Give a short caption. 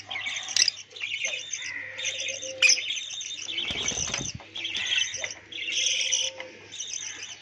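A flock of small parrots, lovebirds and budgerigars, chirping and chattering nonstop in shrill, overlapping calls.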